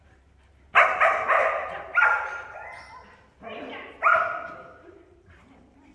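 A dog barking excitedly during an agility run: a quick string of barks about half a second in, then two more near the middle, echoing in a large hall.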